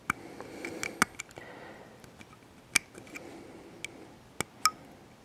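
Hobby knife blade trimming a small plastic battery-connector cap: a string of small sharp clicks at uneven intervals as the blade snicks and scrapes through the plastic.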